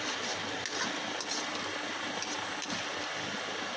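Tomato-based karahi sauce sizzling and bubbling in a metal wok while a spatula stirs and scrapes it, with several sharp clicks of the spatula striking the pan.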